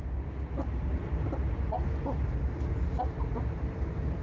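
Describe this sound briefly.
Aseel chickens, young roosters and hens, clucking in short, scattered calls over a low steady hum.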